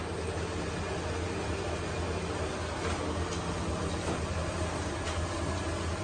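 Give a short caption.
Electric dough-mixing machine running steadily, its motor giving a constant low hum under the churning of flour and water in the steel bowl.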